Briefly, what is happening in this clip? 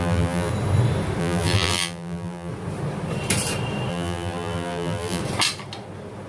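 Clicks, knocks and rattling clatter from handling a Philips two-slot electric toaster and its wire warming rack.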